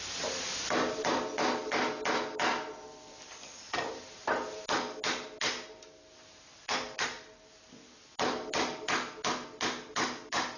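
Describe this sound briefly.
Hammer blows on a wooden block driving a coil out of a microwave oven transformer's steel core: sharp knocks that ring briefly.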